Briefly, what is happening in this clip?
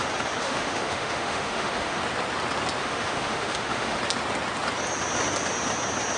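Steady rain falling: an even hiss of rain with faint drop ticks.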